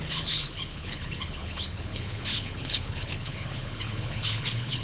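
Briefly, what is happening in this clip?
Aviary of small caged birds, finches among them, chirping constantly in many short, high, overlapping chirps, with a steady low hum underneath.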